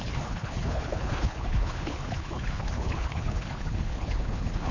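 Wind buffeting the microphone over the rushing wash of water in a sailboat's wake at sea.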